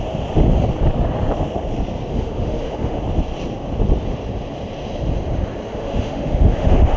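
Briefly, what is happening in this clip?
Wind rushing over the microphone of a paraglider pilot's camera in flight.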